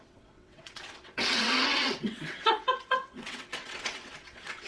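A loud breathy vocal outburst about one and a half seconds in, lasting about half a second, followed by short bursts of laughter and the crinkle of a plastic snack bag as a hand reaches into it.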